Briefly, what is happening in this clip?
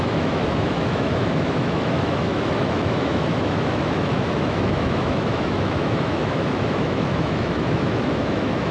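Steady rush of flowing stream water, an even noise with no breaks.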